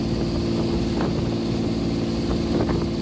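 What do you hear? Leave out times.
Motorboat engine running steadily at cruising speed, with water rushing and splashing along the hull.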